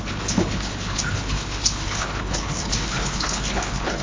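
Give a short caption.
Shampoo lather being worked into wet hair by fingers: a quiet, wet crackling and squishing of foam on the scalp, made of many small irregular ticks, with a few faint squeaks.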